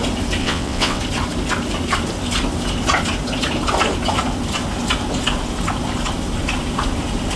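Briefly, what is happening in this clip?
Two pigs eating pickled beets and eggs from metal pans: irregular wet chewing and smacking, with quick clicks of snouts and teeth against the pans, over a steady low hum.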